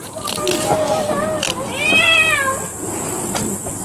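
A cat meowing: one drawn-out meow that rises and falls in pitch about two seconds in, with fainter calls before it. A single sharp click comes just before the long meow.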